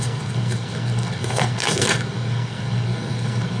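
Tarot cards being shuffled by hand: quiet sliding and rustling of the deck with a few sharp card snaps around the middle, over a faint steady low hum.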